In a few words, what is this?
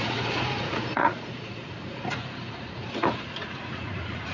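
printer parts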